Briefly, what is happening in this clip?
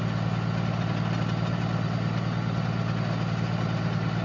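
Toyota Land Cruiser hardtop's engine idling steadily.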